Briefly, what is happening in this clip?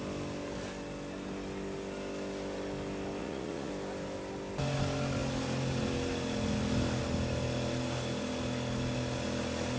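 Small boat's engine running at a steady speed under a hiss of wind and water.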